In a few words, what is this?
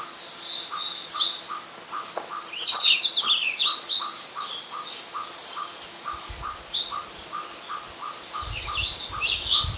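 bird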